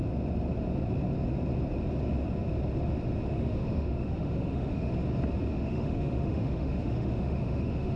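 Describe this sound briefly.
Steady engine and airflow drone heard inside a small aircraft's cockpit during the landing rollout, with the engine at low power as the aircraft slows and turns off the runway onto a taxiway. The drone holds at one even level and pitch throughout.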